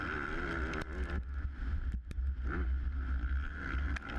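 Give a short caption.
Motocross bike engine running hard through a race start and the laps after it, recorded on the bike's onboard camera, with a heavy low rumble and many short knocks from the rough track.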